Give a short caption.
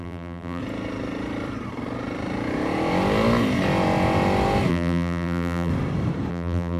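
Motorcycle engine revving and running on an off-road ride, its pitch rising and falling with the throttle.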